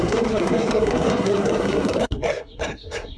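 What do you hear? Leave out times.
A meat grinder running steadily as it grinds frozen ice cream bars through its cutting plate, a dense mechanical whirr with a fast fine rhythm.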